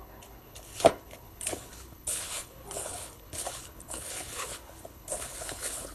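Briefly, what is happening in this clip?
Spatula stirring diced apples coated in sugar, cinnamon and flour in a stainless steel bowl: repeated scraping strokes against the metal.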